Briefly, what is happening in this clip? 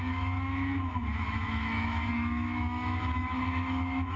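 Toyota Corolla race car's engine heard from inside the cabin under racing load, its pitch holding high and dipping and recovering several times as the driver shifts and lifts off, over a steady low rumble.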